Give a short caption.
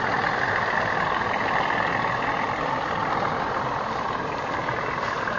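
Diesel engine sound from a sound-fitted model Class 37 locomotive running on a layout, over a steady background of hall noise.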